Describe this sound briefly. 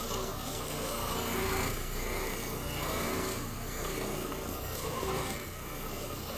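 Orbital floor machine running, its pad scrubbing across carpet: a continuous rasping rub over a steady motor hum.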